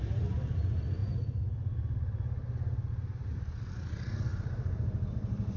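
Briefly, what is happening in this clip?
Motorcycle engine running steadily while riding along a street, a continuous low rumble.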